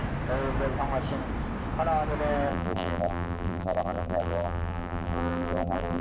대한민국 서울특별시 강남역 - Gangnam Station, A Preacher on the Road
Gangnam Station, A Preacher on the Road
강남역, 길거리 전도사
4 October 2019